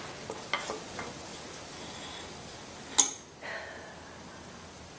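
A few light metallic clicks as tools and engine parts are handled on a stripped engine block, then one sharp metal clink with a short ring about three seconds in, followed by a smaller knock.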